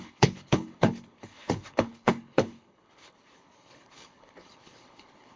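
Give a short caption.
Hammer blows tacking roofing felt paper down over metal step flashing at the foot of a wall.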